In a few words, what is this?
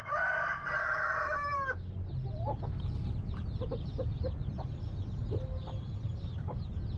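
rooster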